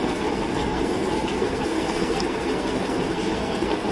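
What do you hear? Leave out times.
A steady low mechanical rumble in the background, with faint scratching of a pencil drawn along a ruler on paper.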